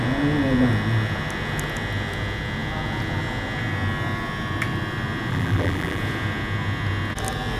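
A steady electrical hum with a high, even whine runs throughout, with a brief vocal murmur in the first second and a couple of faint clicks later on.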